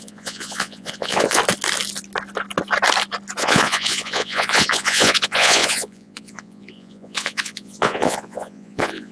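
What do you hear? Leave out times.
Foil trading-card pack wrappers crinkling and tearing as they are handled and opened, with irregular clicks and taps of cards and wooden card stands, over a steady low hum.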